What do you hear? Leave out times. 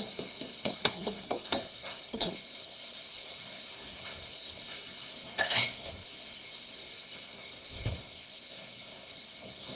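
Chili sauce sizzling steadily in a black wok.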